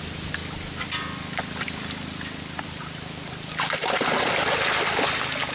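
A dog jumping off a log into shallow water and splashing through it, a loud stretch of splashing about four seconds in that lasts about two seconds.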